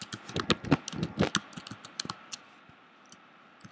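Typing on a computer keyboard: a quick run of keystrokes for about two and a half seconds, a pause, then a few more keystrokes near the end.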